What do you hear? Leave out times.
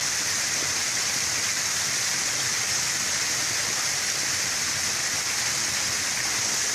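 Heavy rain pouring onto wet, puddled ground: a dense, steady hiss of countless splashing drops.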